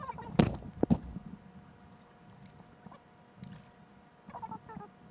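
Two sharp knocks about half a second apart, a kayak paddle striking the kayak's hull.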